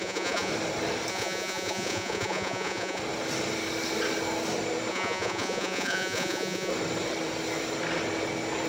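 Woodshop machine running steadily: a continuous mechanical noise with a constant hum.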